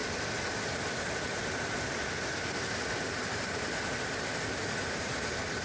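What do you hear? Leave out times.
Mountain stream rushing and splashing over granite boulders: a steady, even rush of water.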